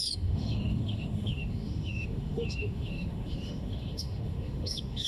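Birds calling: loud, sharp calls at the start and again near the end, with a run of short, quick chirps in between. A steady low rush of wind and water runs underneath.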